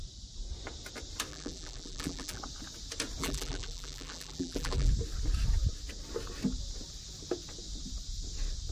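Scattered light clicks and rustles of a thin cable being fed and pulled through a fitting in a boat's side, with low rumbles on the microphone about halfway through.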